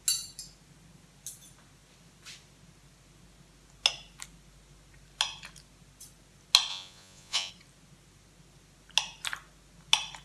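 Stainless knife and fork clinking against a ceramic plate while cutting soft steamed rice rolls: about ten sharp clinks at irregular intervals, some in quick pairs.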